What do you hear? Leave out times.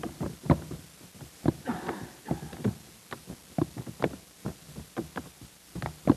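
Paper wrapped around a live microphone crackling and ticking as it slowly relaxes and unfolds, each small movement amplified into a sharp irregular click.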